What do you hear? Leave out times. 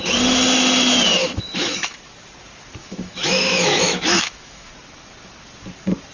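Cordless drill boring a hole through the plastic wall of a 2000-litre water tank.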